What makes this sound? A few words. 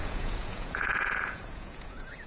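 frogs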